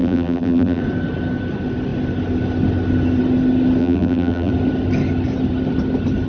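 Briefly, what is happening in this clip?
Kalka–Shimla narrow-gauge train running, with a steady drone and the clatter of its wheels on the rails.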